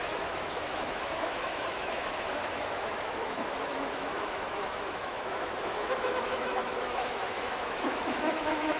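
A dense swarm of lake flies, tiny two-winged midges, buzzing as a steady hum.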